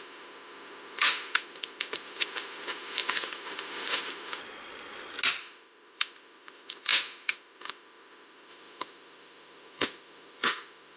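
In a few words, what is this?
fastening tool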